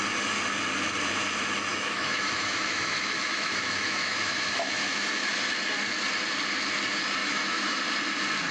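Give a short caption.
Countertop blender running steadily, blending fruit, spinach and water into a green smoothie.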